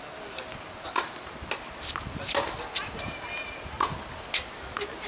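Tennis balls struck by rackets and bouncing on a hard court: a string of sharp pops, about nine in all, the loudest about two and a half seconds in and near the end.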